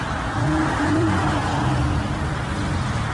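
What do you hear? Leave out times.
Car engine and road noise.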